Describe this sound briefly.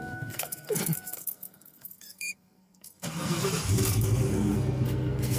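Keys jangling at the ignition.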